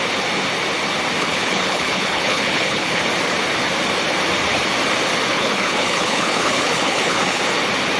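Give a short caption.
Heavy rain pouring steadily, a dense, even hiss that holds unchanged throughout.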